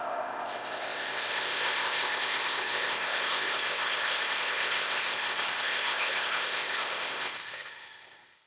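Drill press running with a drill bit cutting into a metal rod. About half a second in, the steady motor hum gives way to a brighter, hissier cutting noise, and near the end it fades out.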